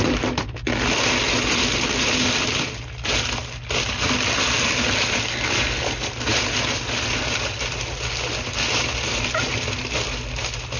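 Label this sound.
foil balloon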